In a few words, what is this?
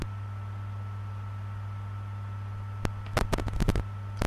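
electrical hum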